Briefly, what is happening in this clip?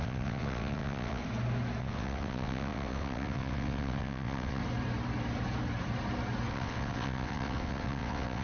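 Mercury 175 hp outboard, fitted with a 200 hp ECU, idling steadily with a few knocks.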